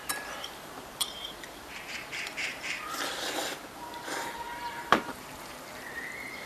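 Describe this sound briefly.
Utensil and dish handling: a few sharp clinks of chopsticks against a ceramic bowl.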